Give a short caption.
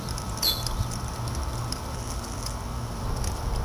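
A small solar-powered submersible fountain pump's jet of water splashing and pattering back into a bucket of water, with scattered sharp droplet ticks over a low rumble.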